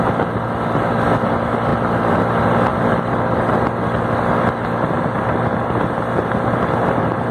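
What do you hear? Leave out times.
Hero Glamour motorcycle's 125 cc single-cylinder engine running hard at about 100 km/h, over a steady rush of wind and road noise.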